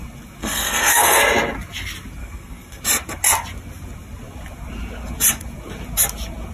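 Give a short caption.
Black felt-tip marker drawing on paper, faint.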